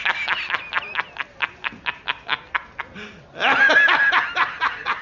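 A man laughing hard. A long high-pitched squeal breaks into rapid bursts of laughter, about five a second, and a second high squeal comes about three seconds in before the bursts start again.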